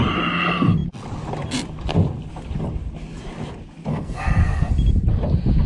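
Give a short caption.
Wind buffeting the microphone and water slapping the hull of a small aluminum fishing boat, with a few brief handling knocks and squeaks as a caught fish is held up.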